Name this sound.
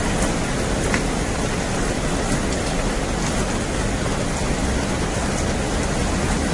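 rain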